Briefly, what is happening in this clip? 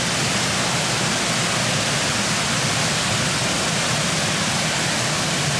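Steady rushing of a small waterfall and river cascade pouring over rock ledges.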